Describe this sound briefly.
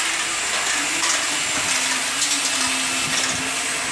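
Automatic hardware packing machine with ten vibratory feeders running: a steady, dense mechanical din with a low hum that comes and goes.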